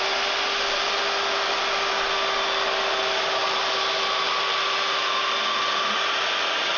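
Bauer portable band saw, stand-mounted, running and cutting through a plastic mini bike front fender. A steady motor hum and blade hiss start at once, then begin to wind down near the end.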